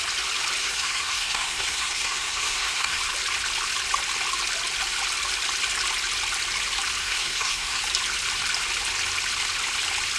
Lavoir Saint Léonard à Honfleur (Calvados)
18 February, 18:10